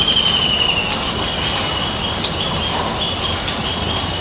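Insect chirping: a rapid high trill that falls slightly in pitch over about a second, then short high chirps repeating several times a second over a faint steady high tone.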